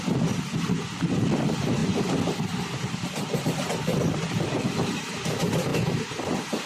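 Steady running noise of a moving vehicle, a low rumble with a rushing hiss over it.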